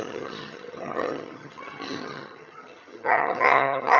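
A pen of young pigs grunting and squealing, with a louder burst of squeals near the end.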